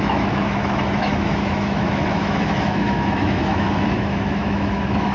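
Combine harvester's diesel engine running steadily, a low even drone with a strong steady hum.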